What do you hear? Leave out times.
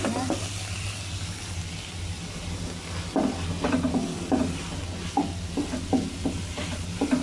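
Shrimp, garlic and onion sizzling in a hot wok-style pan while a wooden spatula stirs and scrapes them. The stirring comes in spells of quick scrapes and knocks against the pan.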